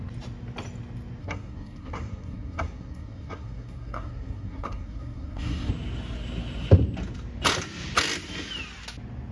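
Workshop sounds over a steady low hum: a run of evenly spaced sharp clicks, about one every two-thirds of a second, from work on a car's rear suspension. Near the end there is a loud thump, then two short, harsh bursts.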